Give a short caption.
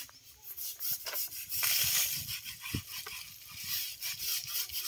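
Irregular splashes of water and rubbing as an elephant is washed with water from a bucket.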